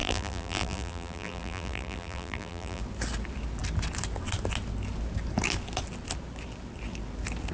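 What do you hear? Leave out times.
Prairie dog biting and chewing into a whole ear of corn in its green husk: scattered sharp crunches, bunched in a few short clusters, over a low steady hum.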